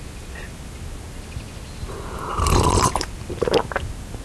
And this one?
Drink slurping sound from a cup
Drink slurping sound from a mug or cup of hot tea/coffee
sipping, drinking, beverage, slurp